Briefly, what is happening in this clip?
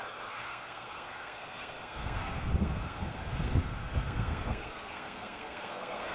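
Airbus A380's jet engines running at low power during pushback, a steady whine and rush.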